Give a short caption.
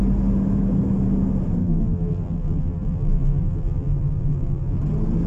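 Scania OmniCity city bus heard from inside: the diesel engine and drivetrain hum steadily over a low rumble.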